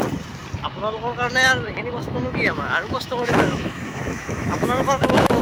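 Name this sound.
voice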